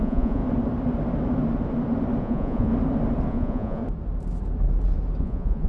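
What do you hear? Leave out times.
Land Rover Defender driving along a road.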